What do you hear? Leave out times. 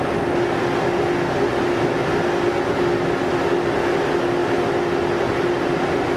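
Steady drone of the ferry MV Salish Eagle's engines and shipboard machinery as the vessel pulls away from its berth: an even hum with one steady pitched tone over a constant rumble.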